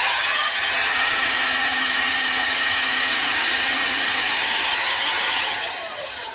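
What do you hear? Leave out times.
Electric heat gun switched on with a click, its fan spinning up with a rising whine to a steady rush of hot air used to shrink heat-shrink tubing.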